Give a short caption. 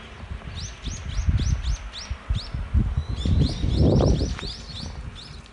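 Birds calling in three quick runs of high, downward-sweeping chirps.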